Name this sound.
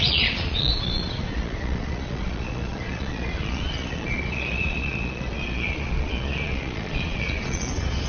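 bird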